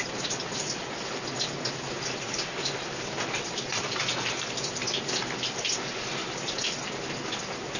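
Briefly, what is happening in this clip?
Small irregular wet clicks and cloth rustling as sardine fillets are wiped and patted dry in a terry towel, over a faint steady hum.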